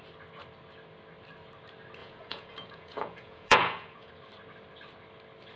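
Hand kneading stiff whole-wheat dough in a glass bowl: soft pressing and a few light knocks against the glass, with one sharp knock on the bowl about three and a half seconds in.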